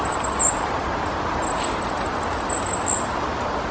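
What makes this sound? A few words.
songbird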